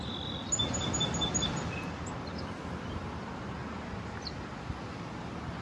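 A bird chirping: a quick run of about five short high chirps about half a second in. Under it is the low steady hum of a car creeping forward.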